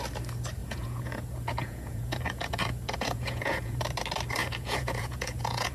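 A paper card panel being trimmed: a run of faint, irregular cutting snips and scrapes that grows busier from about one and a half seconds in.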